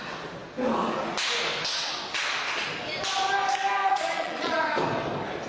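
A string of sharp thuds and slaps in a wrestling ring, with crowd voices shouting through the middle.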